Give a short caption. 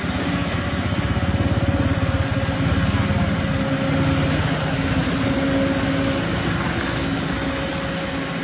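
Kobelco SK200 hydraulic excavator's diesel engine and hydraulics running continuously, the engine note shifting up and down as it digs and swings.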